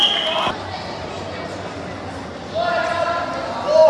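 A referee's whistle blast, one steady shrill note that cuts off sharply under a second in, blowing the play dead. Voices shout out across the field near the end.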